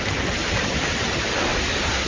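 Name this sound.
ocean surf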